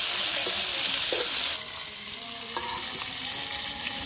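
Pieces of taki fish (spotted snakehead), coated in turmeric, chili and salt, sizzling in hot oil in a wok while a metal spatula stirs and turns them, with a few scrapes and clinks of the spatula on the pan. The sizzle drops suddenly to a softer hiss about two seconds in.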